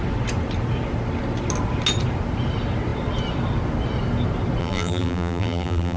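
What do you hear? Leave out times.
Scattered light metallic clicks and taps as a brake rotor and caliper are handled and fitted onto a 1986 Cadillac Eldorado's front hub.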